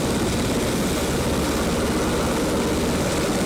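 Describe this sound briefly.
UH-60 Black Hawk helicopter running steadily on the ground with its main rotor turning. Its twin turboshaft engines and rotor make an even, unbroken noise.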